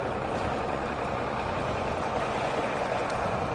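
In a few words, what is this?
vehicle engine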